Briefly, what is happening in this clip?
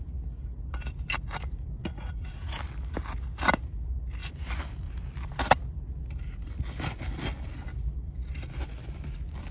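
Digging by hand in dump soil: a tool scraping and scratching through dirt and buried debris in irregular strokes, with a few sharper knocks or clinks, to free a buried bottle.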